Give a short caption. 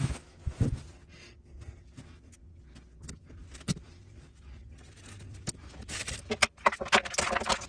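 Hand-work noises during a toilet install: scattered metallic clicks and knocks as a wrench works the old closet bolts at the floor flange.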